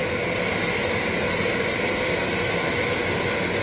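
Loud, steady hiss of FM radio static from an Acoustic Audio powered PA speaker switched to radio mode and not tuned to a station.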